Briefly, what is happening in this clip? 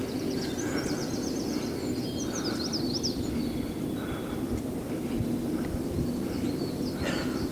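Small songbirds chirping in high, rapid runs of notes over a steady low outdoor background.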